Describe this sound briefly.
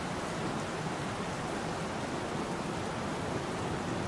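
Steady rain pouring down, an even, unbroken hiss of drops falling on ground and foliage.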